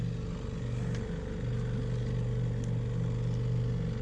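Small 6-horsepower outboard motor running steadily at trolling speed, an even low hum that wavers briefly about a second in.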